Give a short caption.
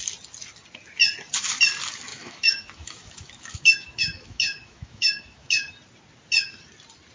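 White-naped jay (cancão) calling.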